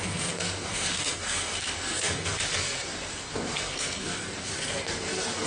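Scissors cutting lengthwise along a paper Möbius strip: irregular crisp snips and paper rustles.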